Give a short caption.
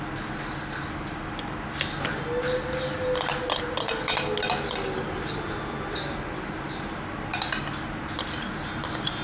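Metal spoon clinking and scraping against a glass bowl while scooping rice porridge out. A few clicks come early.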